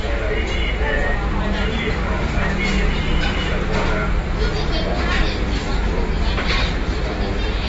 Beitou, Taipei - In the restaurant
In the restaurant, Sony PCM D50 + Soundman OKM II